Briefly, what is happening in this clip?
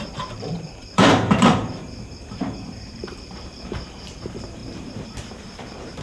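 Stainless-steel stovetop kettle whistling at the boil.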